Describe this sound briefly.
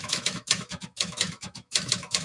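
Brother Charger 11 manual portable typewriter being typed on.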